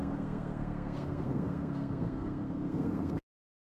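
Motorcycle engine running steadily at low revs, with road and wind noise. The sound cuts off suddenly about three and a half seconds in.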